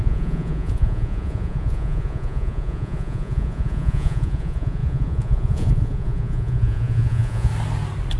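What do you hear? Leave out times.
2004 Mustang GT's 4.6-litre two-valve V8 with a full aftermarket exhaust, heard from inside the cabin while driving.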